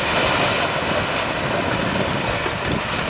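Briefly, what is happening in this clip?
A section of a concrete and brick building breaking away under a demolition excavator.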